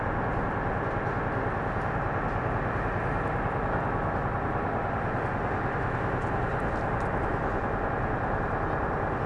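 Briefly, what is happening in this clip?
A moored ferry's engines running steadily: a constant, even drone with a low hum.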